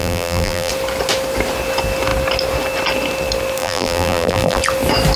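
Near-quiet room with a faint steady high whine and scattered soft clicks and ticks.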